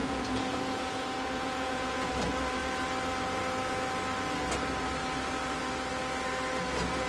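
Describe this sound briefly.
AIMIX ABJZ40C concrete mixer pump's diesel engine running steadily at a constant speed, with occasional knocks and clanks from the machine.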